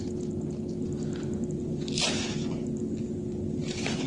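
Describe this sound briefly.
Handling noises.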